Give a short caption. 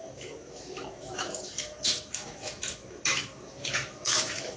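A hand eating from a stainless steel thali plate.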